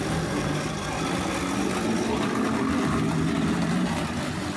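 Tri-ang Hornby Class 31 model diesel locomotive's electric motor running slowly on half-wave power, with a steady hum. The half-wave supply makes this model noisier than usual: a noisy model.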